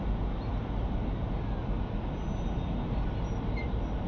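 Steam locomotive hauling a passenger train, heard from a distance as a steady low rumble of the engine working and the coaches rolling.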